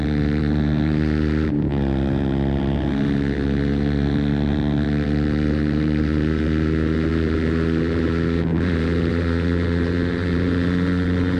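KTM 125 Duke's single-cylinder four-stroke engine pulling under acceleration, its pitch climbing slowly through each gear. About one and a half seconds in and again about eight and a half seconds in, a gear change makes the pitch drop before it climbs again, and another shift comes near the end.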